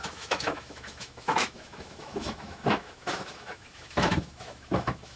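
Pieces of cut wood handled on a workbench: a scattered series of knocks and clacks as boards are picked up and set down.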